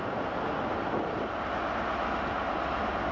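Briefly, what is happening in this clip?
Diesel trains idling at station platforms, a steady engine drone with a low hum, and wind on the microphone.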